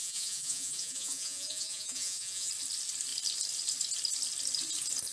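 Freshly added sliced onions sizzling in hot cooking oil in a kadai, a steady hiss.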